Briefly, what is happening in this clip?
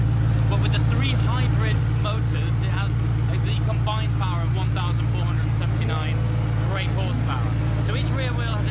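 A car engine idling with a steady, unchanging low hum, under the chatter of people talking around it.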